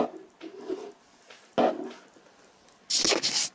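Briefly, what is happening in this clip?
Clear plastic packaging crinkling and rustling in irregular bursts as it is handled and opened.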